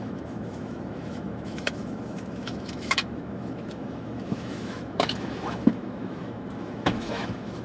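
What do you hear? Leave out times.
Steady low background noise inside a parked car, with a few short, light clicks and rustles from hands handling a pair of underwear and reaching into the back seat.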